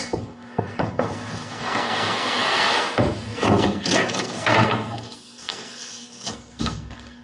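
A large, thin sheet of Baltic birch plywood being lifted, slid and flexed off a saw table. A rushing scrape swells as it slides over the table. Several sharp knocks and thumps of the panel follow, the loudest about three and a half and four and a half seconds in.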